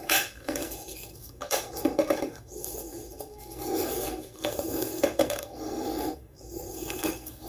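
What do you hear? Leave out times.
Hands handling scale-model airplane parts and plastic packaging: scattered clicks, scrapes and rustles.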